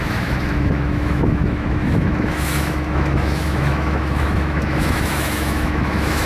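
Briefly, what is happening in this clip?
Strong wind buffeting the microphone over choppy, breaking sea and splashing water, with a steady low hum underneath.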